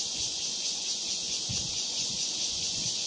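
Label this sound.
cicadas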